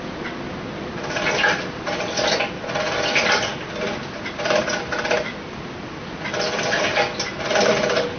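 Gloster canary splashing in a clear plastic clip-on bird bath, fluttering its wings in the water in three bursts of a second or two each.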